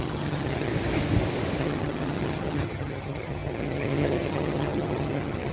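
Wind buffeting the microphone over the wash of sea waves: a steady rumbling noise with no clear events.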